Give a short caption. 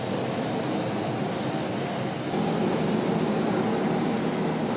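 Compressed-air paint spray gun hissing steadily while spraying paint, with a few brief breaks in the hiss.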